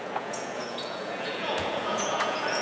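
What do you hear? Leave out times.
Basketballs bouncing on a hardwood court amid a babble of voices, echoing in a large sports hall.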